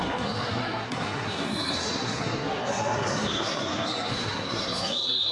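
Basketball game play in a sports hall: a ball bouncing on the court and players' shoes squeaking in short high chirps, over a continuous din of the hall.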